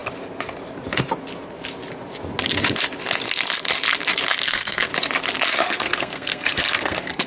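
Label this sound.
card wrapper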